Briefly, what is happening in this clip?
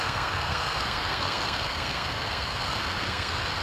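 RS-25 liquid-hydrogen/liquid-oxygen rocket engine firing at steady thrust on a test stand, well into a long-duration test burn: a continuous, even rushing noise with a deep low rumble under it, never rising, falling or breaking.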